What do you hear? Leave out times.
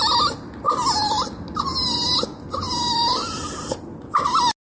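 Yorkshire terrier crying.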